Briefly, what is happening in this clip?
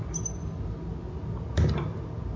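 A hand tapping, rubbing and pressing on the plastic head of an Emo desktop robot: light clicks.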